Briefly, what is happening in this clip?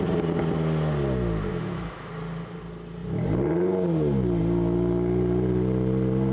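Subaru WRX engine revving.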